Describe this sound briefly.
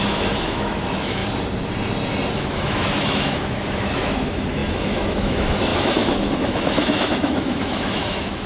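Double-stack intermodal freight cars rolling past as the train coasts downgrade: a steady rumble of steel wheels on rail, with clicking in an even rhythm as the trucks pass over the rails.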